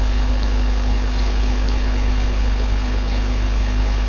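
Steady electrical mains hum at a low pitch with its overtones, picked up by the recording microphone, and a few faint ticks.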